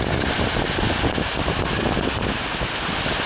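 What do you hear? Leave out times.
Small sea waves breaking and washing in the shallows, with wind buffeting the microphone; a few short, sharp splashes stand out.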